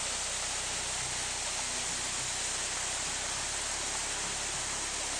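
Whitewater river rapids rushing, a steady, loud, unbroken wash of water noise.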